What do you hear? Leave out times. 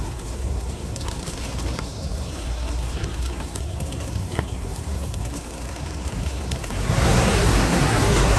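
Light rain falling on a forest puddle and leaf litter.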